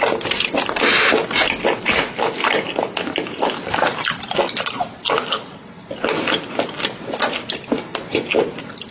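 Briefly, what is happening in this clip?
Close-miked mukbang chewing of raw seafood dipped in red sauce: dense, irregular wet clicks and crunchy bites.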